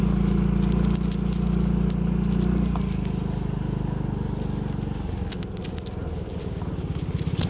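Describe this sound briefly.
Small motorcycle engine running steadily as it rides along, its pitch shifting a few times with the throttle.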